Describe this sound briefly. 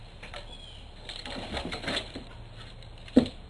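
A cat batting at a dangling string toy: scattered light taps, scuffs and clicks on a wooden floor.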